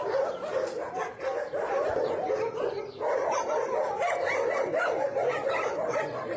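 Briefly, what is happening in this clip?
Many dogs barking and yipping at once in a continuous, overlapping din, with a few whimpers among them.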